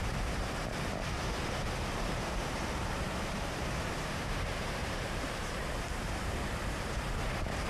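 Wind rumbling on the microphone: a steady noise with no distinct events.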